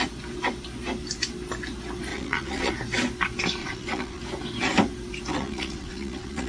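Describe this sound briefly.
A cat eating after tooth-extraction surgery for stomatitis: faint, irregular chewing and clicking.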